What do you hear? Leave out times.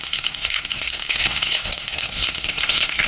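Cumin and mustard seeds sizzling in hot oil in a kadai, a steady hiss with many small crackles: the tempering (vaghar) frying.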